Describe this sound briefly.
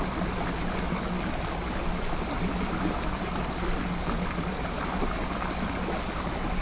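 Mountain stream water rushing and splashing steadily over rocks, with a constant high-pitched shrill running above it.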